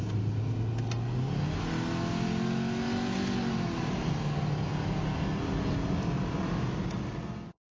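Subaru Outback's 2.5-litre flat-four engine heard from inside the cabin while driving: its note climbs under acceleration for a couple of seconds, then drops back and settles, over steady road and tyre noise.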